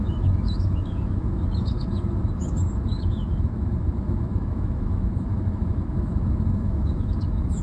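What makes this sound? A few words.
car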